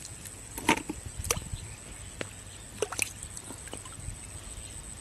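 Hands groping through shallow muddy water, with a few short splashes and sloshes, the clearest about a second in and around three seconds.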